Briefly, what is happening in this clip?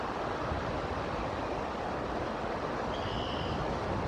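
Steady wind buffeting the outdoor nest-cam microphone, mixed with the hiss of rain and running water.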